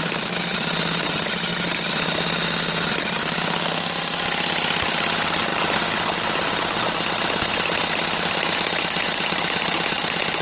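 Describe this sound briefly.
Electric drill spinning a homemade rotary engine prototype, with fast, steady popping as the mixture fires on every or every other rotation. The engine does not run on its own, which the builder puts down to leaks into the carburetor and through the bearings from poorly made parts.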